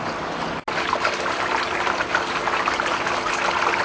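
Muddy floodwater trickling and pouring into a flooded cellar entrance, with a steady low hum underneath. The sound cuts out for an instant just under a second in, then the trickling resumes.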